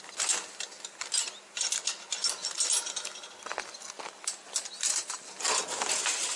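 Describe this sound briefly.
Metal clinks and rattles from a chain-link gate and fence, rubbing right against a body-worn camera, mixed with footsteps on gravel.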